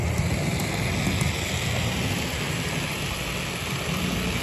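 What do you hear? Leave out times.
N-scale model diesel locomotive running along the layout track pulling freight cars: a steady low rumble of wheels and motor.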